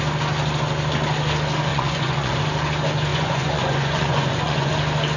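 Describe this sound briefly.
A large engine idling steadily: a constant low hum with an even, pulsing throb beneath it.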